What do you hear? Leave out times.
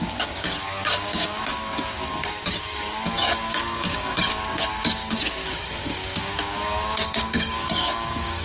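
Metal spatula scraping and knocking against a wok with many sharp clicks, while chopped aromatics sizzle in hot oil.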